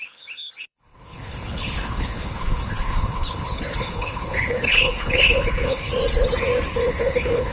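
Outdoor natural ambience of wild birds: a quick run of short high chirps, a brief drop to silence about half a second in, then scattered bird chirps and whistles over a steady, evenly pulsing hum.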